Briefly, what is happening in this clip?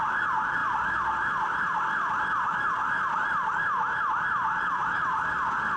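Magirus aerial ladder fire truck's siren sounding a rapid, continuous yelp.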